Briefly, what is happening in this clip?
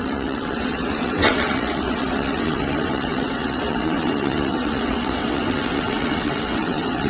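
Steady hum and hiss of a powered-up Nexturn LX-20B Swiss-style CNC lathe, with a held low tone underneath.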